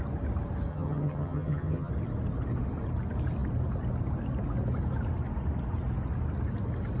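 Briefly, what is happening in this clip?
Watersnake electric trolling motor pushing a kayak: a steady low hum under water rushing and splashing along the hull.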